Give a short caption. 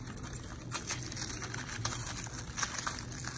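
Aluminium foil crinkling as hands peel it off a foil-wrapped toy car: a continuous crackle full of sharp little crinkles.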